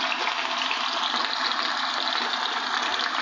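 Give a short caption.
Marinated chicken pieces sizzling in hot oil in a frying pan, a steady hiss.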